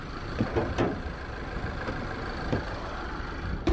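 2019 Subaru Crosstrek's flat-four boxer engine idling steadily under an open hood, with a couple of light clicks. Near the end the hood is slammed shut with one loud bang.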